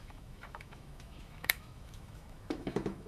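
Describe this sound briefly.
Scattered small plastic clicks and knocks from hands handling a film camera body and its CR2 batteries, as a battery is taken out of one camera for another.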